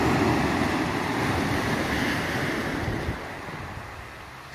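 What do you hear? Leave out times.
Small waves breaking and surf washing over a shingle beach, the noise swelling and fading with each wave.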